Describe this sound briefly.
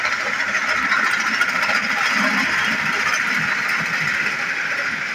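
Two motorized toy trains running on a loop of plastic track: a steady whir of small electric motors and gears with faint clicking, slowly swelling and fading as the trains come nearer and go farther away.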